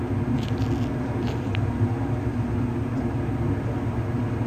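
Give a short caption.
Steady low machine hum, unchanging throughout.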